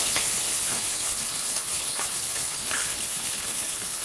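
Chopped onions and green chillies frying in hot oil in a pressure cooker: a steady sizzling hiss with a few faint ticks.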